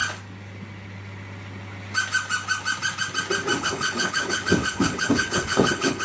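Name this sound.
squeak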